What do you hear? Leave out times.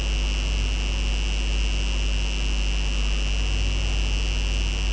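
Steady electrical mains hum with a steady high whine and hiss over it, unchanging throughout.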